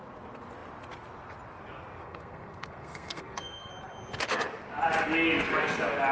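Card-access entrance door: a few clicks, then a steady high beep about a second long from the lock, then a loud clunk of the door hardware as the door opens.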